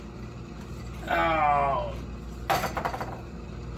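A short wordless vocal sound that falls in pitch, then about a second later a sharp clack followed by a few lighter clicks.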